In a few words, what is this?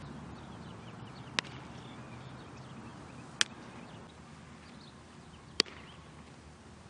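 baseball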